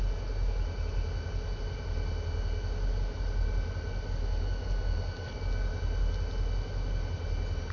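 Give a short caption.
Diesel-electric locomotive moving slowly on the track, its engine giving a steady low rumble under a constant high-pitched whine.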